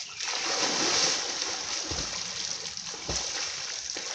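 A person plunging into river water and swimming under, with splashing loudest about a second in that then eases into lapping water.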